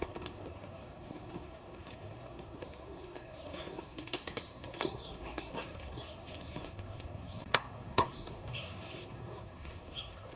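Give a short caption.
Food-prep handling sounds: a spoon scraping and tapping in a plastic bowl of minced pork, and hands pressing the meat onto a blanched cabbage leaf on a wooden board. Scattered small clicks and taps run through it.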